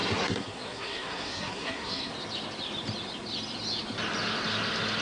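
The tail of a passing subway train's rumble, cut off abruptly with a sharp click about half a second in. Then quieter outdoor ambience with small birds chirping faintly.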